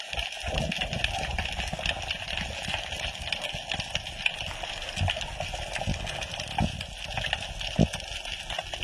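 Muffled underwater noise picked up by a diver's head-mounted action camera: a steady water hiss with a low rumble and a few scattered knocks.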